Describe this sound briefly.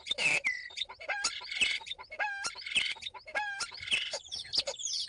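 Common starling singing close up inside its nest box.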